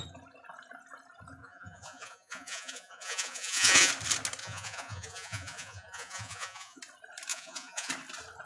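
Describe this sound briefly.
Pork humba braising at a boil in a stainless steel pot.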